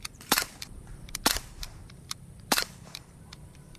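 Daisy Powerline 5501 CO2 blowback BB pistol firing three shots, each a sharp crack, about a second apart, with fainter clicks in between.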